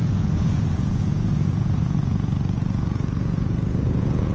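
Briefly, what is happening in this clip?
Motorcycle engines running with a steady low rumble.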